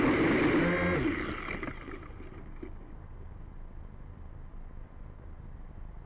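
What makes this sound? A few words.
drone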